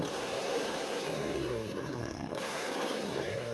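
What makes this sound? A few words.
motorcycle exhaust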